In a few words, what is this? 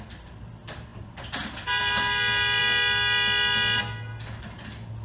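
car horn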